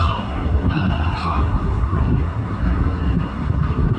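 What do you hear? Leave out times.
Birds calling.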